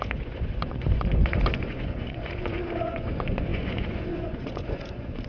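Mountain bike rolling down a dirt singletrack: tyres on dirt and the bike's chain and frame rattling over bumps, with rumbling wind on the microphone. Two short squeaks in the middle, like the bike's squeaky brakes.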